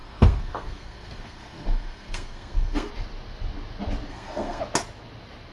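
Kittens playing on the floor, giving irregular soft knocks and thumps with some rustling, and a sharp click about four and a half seconds in.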